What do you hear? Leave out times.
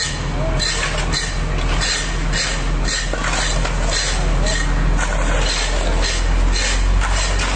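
A concrete mixer truck's diesel engine runs steadily, its engine speed shifting a few times. Over it comes a rapid, irregular series of scrapes and clinks from shovels and rakes working wet concrete on the road.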